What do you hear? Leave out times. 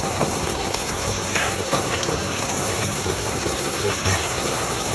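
Tomato and chilli sauce cooking in a wok, a steady sizzle and bubble.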